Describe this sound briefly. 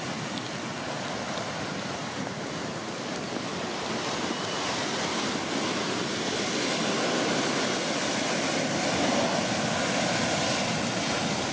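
Heavy storm surf.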